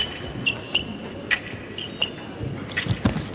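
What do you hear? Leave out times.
Foil fencing bout.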